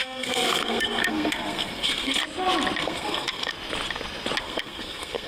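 Footsteps of several people walking on the rough floor of a disused railway tunnel, heard as sharp, irregular clicks, with indistinct talking at times.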